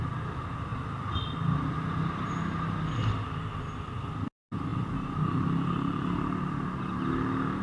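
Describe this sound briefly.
Motorcycle engine running steadily while riding through city traffic, with the hum of the surrounding vehicles.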